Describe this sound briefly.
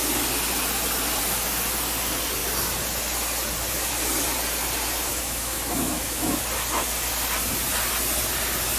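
Giraffe Tools Grandfalls electric pressure washer's water jet spraying against a truck's tire and steel wheel: a loud, steady hiss of spray with a low hum underneath.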